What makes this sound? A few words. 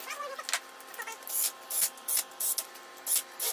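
ratchet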